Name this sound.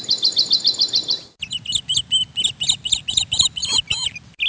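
hummingbird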